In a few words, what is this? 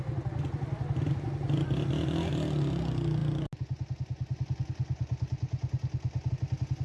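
engine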